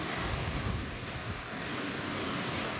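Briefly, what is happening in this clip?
Small waterfall pouring into a rocky pool: a steady rush of falling water, with gusts of wind rumbling on the microphone.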